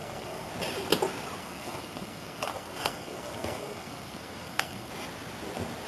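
Handling noise: faint rustling with a few sharp little taps and clicks as gloved hands move plush teddy bears about in a cardboard box, the sharpest tap about half a second in.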